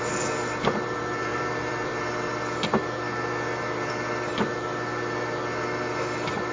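Metal lathe running steadily while a long, small drill bit in the tailstock chuck is pecked into the spinning part. A short high hiss comes each time the bit cuts, about every two seconds, with a few light clicks between.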